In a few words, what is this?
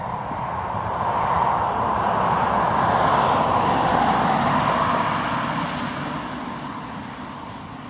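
road traffic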